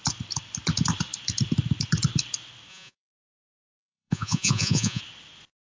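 Typing on a computer keyboard: a quick run of key clicks for about three seconds, a short pause, then another brief run of keystrokes.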